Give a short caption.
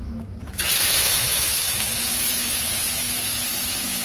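Marinated catfish pieces frying in hot oil in an iron kadai.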